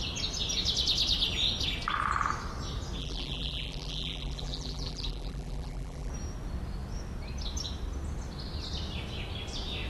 Lautertal, Germany - An Unexpected Woodpecker
After an unproductive period waiting to record woodpeckers I was approaching the equipment to dismantle and return to base when a woodpecker drummed above me and to the left. Being so close it was quite startling.